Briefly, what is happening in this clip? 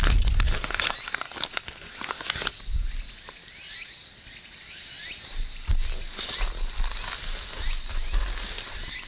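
Plastic packaging rustled and handled, with scattered clicks and soft thumps.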